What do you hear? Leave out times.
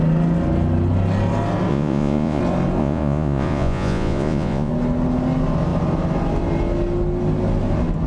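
Porsche 911 SC's air-cooled flat-six engine heard from inside the cabin, run hard at racing speed, its pitch climbing through the revs and dropping back with each gear change.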